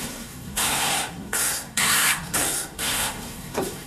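An elevator car's electric buzzer sounding in about five short buzzes in quick succession, starting about half a second in and stopping around three seconds in.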